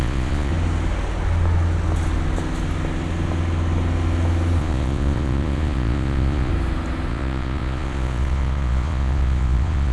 Brussels, Rue de la Source
workers on a facade.
Saint-Gilles, Belgium, 9 December 2011, 09:56